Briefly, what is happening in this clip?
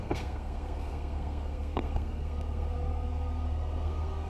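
Diesel railcar running, heard from inside the driver's cab as the train pulls away and gets under way: a steady low engine hum with a few sharp clicks from the cab.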